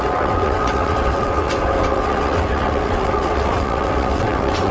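A vehicle running steadily, heard from inside: a constant low drone with a few steady tones over it and a few faint clicks.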